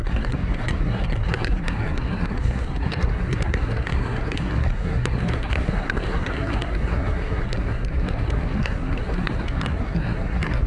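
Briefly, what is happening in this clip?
Wind blasting across a jockey's helmet camera as a racehorse gallops flat out on a dirt track, with a constant patter of sharp clicks from flying dirt and the gallop.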